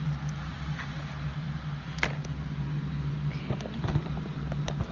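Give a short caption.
Hands squishing and stirring oobleck in a plastic bowl, with a few sharp knocks from handling the bowl, over a steady low hum.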